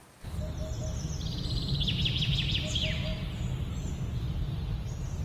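A bird's rapid trill of high chirps, falling in pitch, heard over a steady low rumble of background noise that starts abruptly just after the beginning.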